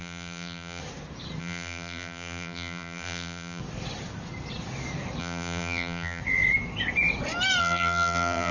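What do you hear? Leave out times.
Small black kitten meowing.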